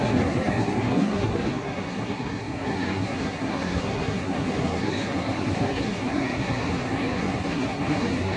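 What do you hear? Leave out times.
Indian Railways WAP-7 electric locomotive hauling passenger trains past at high speed.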